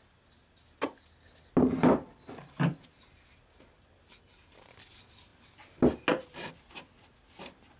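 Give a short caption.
Hand tools being handled and set down on a wooden workbench.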